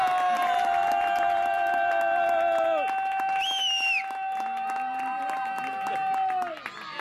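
Spectators' long, drawn-out goal shout after a goal: several voices hold one note for about seven seconds, one dropping out about halfway and a brief higher cry sliding down just after it.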